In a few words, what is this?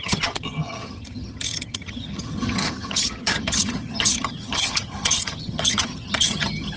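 ratchet wrench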